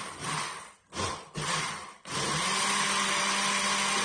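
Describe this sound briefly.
Rival countertop blender pulsed in a string of short on-off bursts.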